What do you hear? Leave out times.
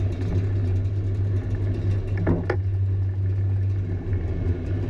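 Scooter engine running at a steady cruise, heard from on board the moving scooter: a loud, even low drone, with other scooters riding close ahead.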